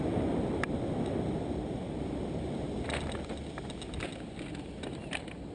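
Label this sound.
wind noise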